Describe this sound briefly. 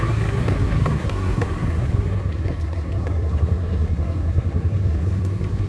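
Honda scooter's engine running with road and wind noise as it rides.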